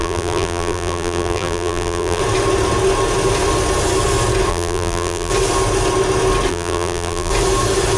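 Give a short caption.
Steady electric hum of a luthier's heated bending iron running while a thin, wet padauk veneer is pressed against it by hand.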